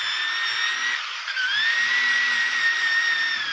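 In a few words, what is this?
electric drill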